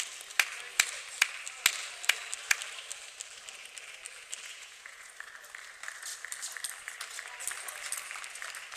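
Hand clapping from one person, sharp and evenly spaced at about two and a half claps a second, stopping about two and a half seconds in, after a table tennis rally.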